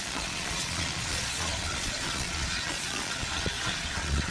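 Steady low rumble of railway locomotives, with two light knocks near the end.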